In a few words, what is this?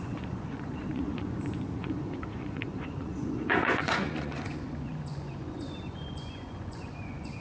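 skateboard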